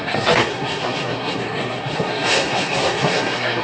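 Crayon rubbed back and forth on paper, faint scratchy strokes as a darker shade is blended into the colouring, with a brief louder stroke about half a second in.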